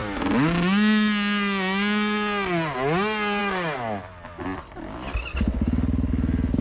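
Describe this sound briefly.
Off-road dirt bike engines on a rough wooded trail: a few knocks early on.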